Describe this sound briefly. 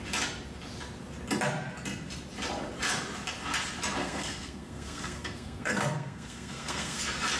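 A film soundtrack heard through room speakers: sheets of paper and transparencies being handled and slid across a table, with short knocks and rustles and three louder strikes, over a steady low hum.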